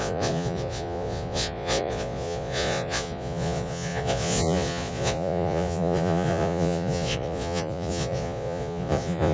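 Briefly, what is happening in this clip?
Origami paper being folded and creased by hand: fingers rubbing along the sheet, with irregular crisp crackles as the folds are pressed and shaped.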